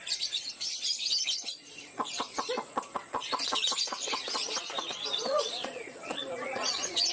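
Several caged lovebirds singing at once, a dense, continuous high-pitched chattering and chirping, with a rapid run of short clicking notes in the middle.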